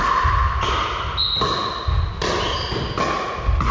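Pickleball paddles striking the hollow plastic ball in a fast rally at the net: about five sharp pops, each ringing briefly in the hall, with sneakers squeaking on the wooden floor between hits.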